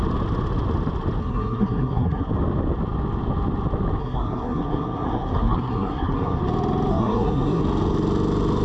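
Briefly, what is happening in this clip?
Go-kart engine running at speed around a track, with a dense rumble of wind and chassis noise at the chest-mounted camera.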